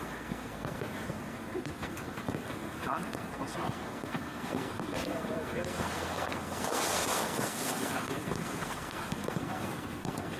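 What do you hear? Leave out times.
Footballs being kicked and passed by several players on artificial turf: many short, sharp kicks at an irregular pace, over faint voices of children.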